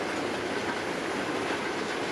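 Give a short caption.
Pezzolato PTH 1400/1000 drum wood chipper, driven by a 700 hp Volvo Penta engine, chipping logs under load. It makes a steady, dense rattling clatter of wood being cut, with chips blowing out of the discharge spout.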